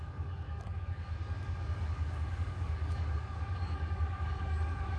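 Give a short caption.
CSX freight train led by a GE ET44AH locomotive sounding its multi-note air horn as it approaches and passes.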